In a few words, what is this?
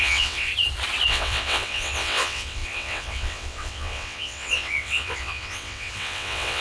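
birds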